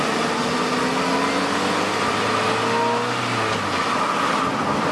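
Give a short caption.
Car exhaust recorded right at the tailpipe: the engine idles steadily.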